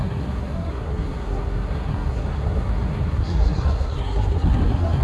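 Outdoor ambience: a steady low rumble, with a small bird giving a rapid, high-pitched chirping trill from a little past halfway to near the end.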